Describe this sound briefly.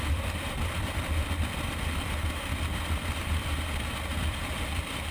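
BMW M3 driven at speed on a race track.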